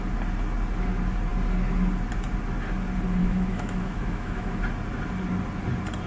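Steady low background hum of room noise picked up by the microphone, with a few faint mouse clicks, about two and a half, four and six seconds in.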